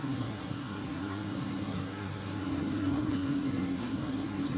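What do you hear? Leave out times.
Steady hum of running factory machinery: one strong, steady tone over an even rushing noise, growing a little louder and softer now and then.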